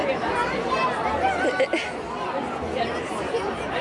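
Several people talking over one another: crowd chatter with no single voice clear enough to follow.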